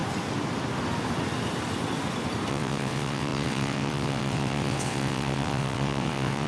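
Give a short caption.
Steady outdoor background noise with a low rumble, and a few faint ticks scattered through it.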